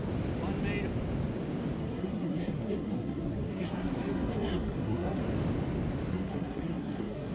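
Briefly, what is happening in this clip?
Steady wind buffeting the microphone over surf breaking on an open ocean beach.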